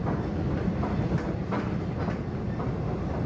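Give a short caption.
Taiwan Railway EMU500 electric multiple unit running at speed, heard from inside the carriage: a steady rumble of wheels on rail, with scattered clicks and clacks from the track.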